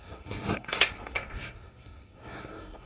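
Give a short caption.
Footsteps and handling of a chain-link fence gate: scattered metal clanks and rattles as the gate is gripped and opened.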